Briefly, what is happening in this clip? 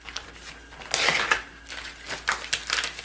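Plastic film crinkling and tearing as it is peeled off a plastic meat tray, in three spells of crackling with short pauses between them.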